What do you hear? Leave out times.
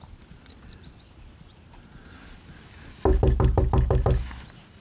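Knuckles knocking on a wooden door.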